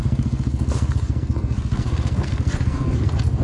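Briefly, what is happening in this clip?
Beta Xtrainer two-stroke dirt bike engine running at a fairly steady throttle while riding, its fast exhaust pulse dominating, with scattered knocks and clatter over rough ground.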